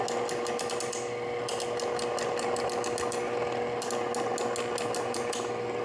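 Fellow Ode Brew Grinder with aftermarket 64 mm flat burrs running empty with a steady motor hum. Its grind-adjustment plate is clicked toward fine in quick irregular runs of detent clicks: the burrs are being brought toward the point where they chirp, to calibrate the finest setting.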